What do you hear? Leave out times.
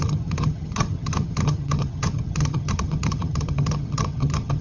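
Rapid, dense tapping and scratching on small mini-bar bottles, over a steady low background hum.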